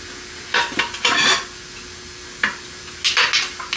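Sharp metallic clinks and clanks in a few separate bunches as a wrench bar is worked on the crankshaft bolt of a seized Buick 455 V8. The seized crank turns just a bit one way and stops.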